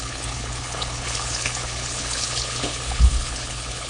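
Whole potatoes sizzling as they fry in hot oil in a pot, with scattered small pops and crackles. A single dull low thump about three seconds in.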